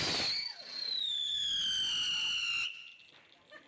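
Whistling firecracker going off on the ground: a sudden loud burst of hiss, then a shrill whistle that glides steadily down in pitch for about two seconds and cuts off abruptly.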